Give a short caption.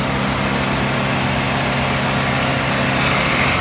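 Steady engine drone: a low hum holding one pitch at an even level, over a hiss of outdoor noise.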